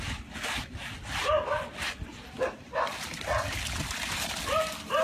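Clothes being scrubbed by hand on a concrete washing slab in brisk rubbing strokes, while a dog barks in short, high yelps several times, often two in quick succession.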